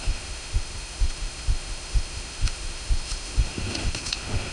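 Low, muffled thumps at a steady pace of about two a second, with a few sharp clicks shortly before the end.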